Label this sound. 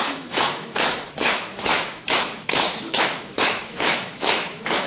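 clapping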